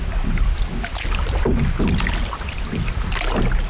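A canoe being paddled on choppy water: the paddle dipping and pulling through the water with splashes and drips, over a steady low rumble.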